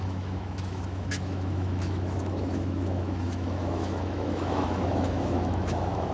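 A steady low engine drone, with a few faint clicks over it.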